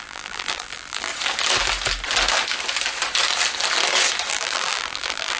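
Gift-wrapping paper crinkling and rustling in irregular handfuls as a present is unwrapped by hand, with a brief dull bump about two seconds in.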